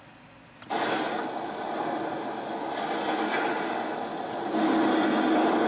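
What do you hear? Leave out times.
Lionel AC-9 model steam locomotive's onboard sound system starting up.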